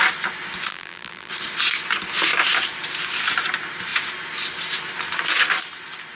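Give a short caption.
Pages of a large-format 1960 Saturday Evening Post being turned by hand.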